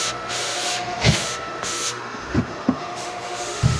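Handling noise from a phone held close to the face: a few dull thumps and rustles over a faint steady hum.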